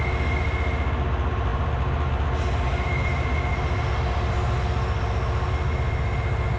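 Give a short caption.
Class 59 locomotive's EMD two-stroke V16 diesel running steadily under load as it hauls a heavy aggregates train at low speed, a deep steady rumble. Short high-pitched wheel squeals come and go several times as the wheels take the curves.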